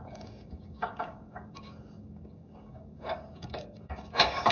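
Scattered metal clinks and knocks of bolts, spacers and tools being handled as a rack-and-pinion steering rack is fitted to a front crossmember, with a louder burst of several knocks near the end.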